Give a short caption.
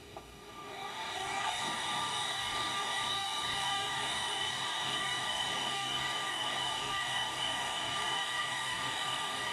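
Celestron CGX equatorial mount's drive motors whining through a slew.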